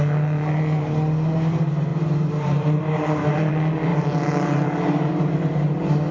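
Engines of Toyota Corolla Altis race cars running hard as several cars come through a corner one after another, with a slight rise and fall in pitch.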